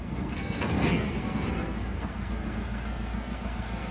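A van's engine running steadily as the van manoeuvres while towing a loaded trailer, a low hum that swells slightly about a second in.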